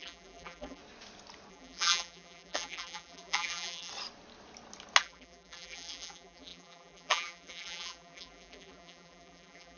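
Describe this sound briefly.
A metal spoon stirring canned peas and egg noodles in a stainless steel pot, clinking and scraping against the pot's side at irregular moments.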